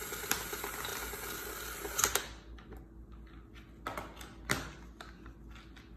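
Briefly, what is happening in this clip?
Plastic toy bolts, nuts and a toy drill clicking and knocking against a wooden toy tool bench's pegboard as they are turned and moved, in scattered irregular clicks.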